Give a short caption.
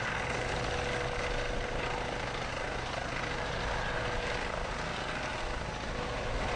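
Airbus Helicopters H135 (EC135 P2) hover-taxiing close by: steady turbine whine and main-rotor noise with one steady tone running through it, over an uneven low rumble.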